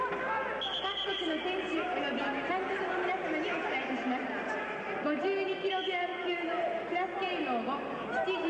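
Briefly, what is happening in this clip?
Speech only: a man talking throughout, with no other sound standing out.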